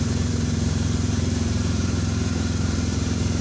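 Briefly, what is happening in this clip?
A motor engine running steadily, its hum shifting slightly in pitch a few times.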